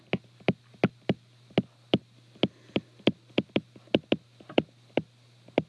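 Stylus clicking on a tablet screen while handwriting words: about twenty sharp clicks at an uneven pace of roughly three a second, over a faint steady low hum.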